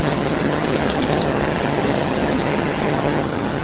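Loud, steady rush of water pouring through a concrete spillway, a constant low-heavy noise.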